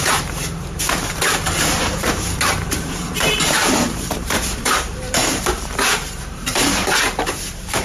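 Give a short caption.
Steel mason's trowel scraping and slapping wet cement mortar onto concrete, in many short, irregular strokes.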